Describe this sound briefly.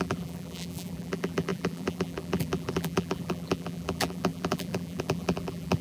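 Apple Pencil tip tapping and scratching on an iPad's glass screen during handwriting: quick runs of small clicks with short pauses between strokes, over a faint steady low hum.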